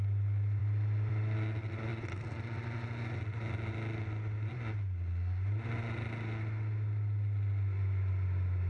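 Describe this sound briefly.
Motorcycle engine running at road speed, heard from on the bike with wind rush over the microphone.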